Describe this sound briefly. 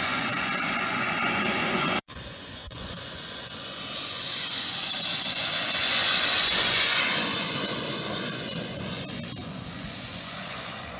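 Small gas-turbine engine of a radio-controlled scale BAE Hawk jet.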